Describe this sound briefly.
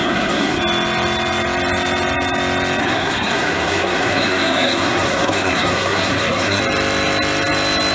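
Ford Mustang GT's 5.0-litre V8 running under load on a chassis dynamometer, its pitch climbing slowly and steadily along with a thin high whine.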